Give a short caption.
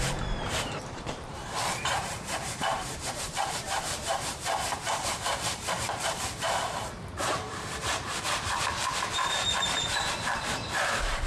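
A bristle wheel brush scrubbing a soapy chrome truck wheel in rapid back-and-forth strokes.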